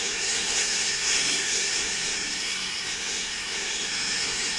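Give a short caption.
Go-kart engine running at racing speed, heard from on board the kart and mixed with wind noise on the camera's microphone: a steady, noisy drone.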